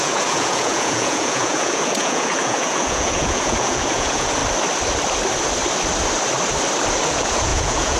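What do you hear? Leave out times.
Fast, shallow river water rushing over a riffle, a steady hiss.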